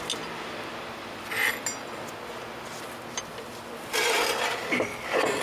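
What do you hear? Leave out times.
Hand tools and metal parts clinking and scraping during work under a car's rear axle.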